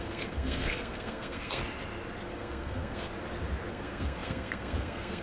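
Hands handling a Nendoroid figure: light clicks and rustles, with one sharp click about one and a half seconds in, over a low uneven rumble.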